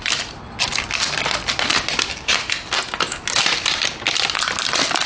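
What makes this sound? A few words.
bicycle freewheel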